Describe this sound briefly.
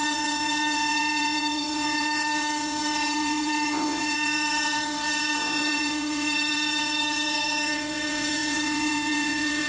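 Six-axis CNC router's spindle whining at a steady high pitch while its cutter carves wood, with the rough noise of the cut running underneath.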